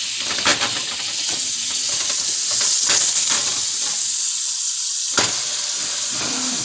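Butter sizzling steadily in a skillet under a frying grilled cheese sandwich. A few sharp clicks of a slotted spatula against the pan come as the sandwich is worked and turned over.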